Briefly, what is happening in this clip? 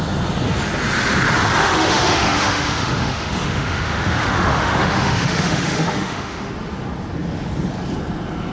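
Strong wind buffeting the microphone in open country: a steady low rumble throughout.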